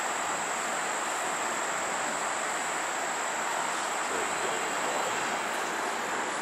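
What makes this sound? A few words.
river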